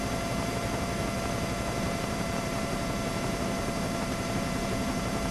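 Steady helicopter noise heard from inside the cabin: an even rushing hum with several faint steady tones over it, unchanging throughout.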